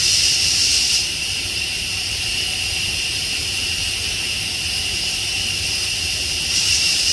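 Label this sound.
pressure cooker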